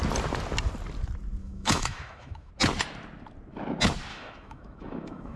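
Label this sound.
shotgun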